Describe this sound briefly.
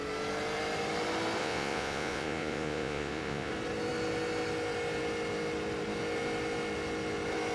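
Yamaha XSR900's inline three-cylinder engine running at a steady road cruise.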